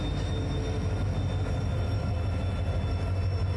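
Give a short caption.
EMD diesel locomotives, WDG4-class, passing close by with a heavy train.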